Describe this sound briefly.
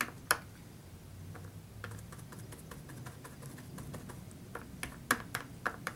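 Small brush dabbing colour onto a metal embellishment.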